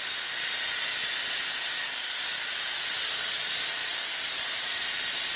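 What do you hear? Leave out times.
Milwaukee M18 Fuel Quick Lok battery power head driving the articulating hedge trimmer attachment, its blades running free with no cutting load. It is triggered in four runs that start and stop abruptly.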